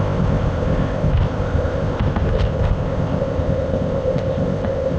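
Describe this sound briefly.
Street traffic under a steady low rumble.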